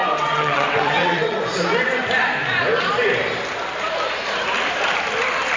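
Basketball crowd in a gymnasium: many spectators shouting and cheering at once in a steady, mixed din of voices.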